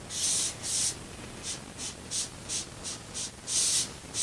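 Foam brush rubbing wood stain into a bare wooden board: a quiet series of short swishing strokes, about two or three a second, a few of them louder than the rest.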